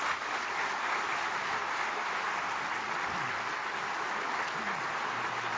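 Large audience in a conference hall applauding steadily after a speech ends.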